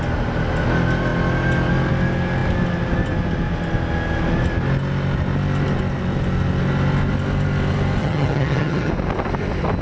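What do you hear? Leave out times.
Dune buggy engine running hard while driving over sand.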